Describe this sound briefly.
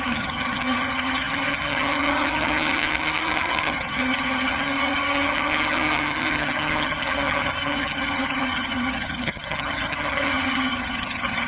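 Kawasaki ZX-12R's inline-four engine at speed, heard from on the bike over wind rush.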